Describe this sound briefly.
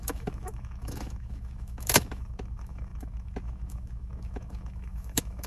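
Packing tape being picked at and peeled off a cardboard box, heard as scattered crackles and scrapes.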